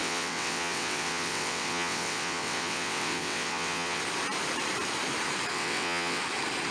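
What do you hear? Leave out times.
Rushing floodwater in a rain-swollen, muddy creek: a steady, even rush of water.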